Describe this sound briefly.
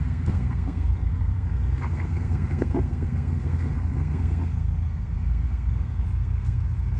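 Engine of a lifted Ford Explorer running at low revs while crawling over rocks, the revs rising and falling with the throttle. A few short knocks and clunks from the rocks and running gear are heard.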